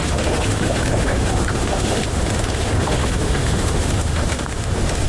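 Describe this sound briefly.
Steady, unbroken water noise like heavy rain, dense across the whole range with a strong low rumble.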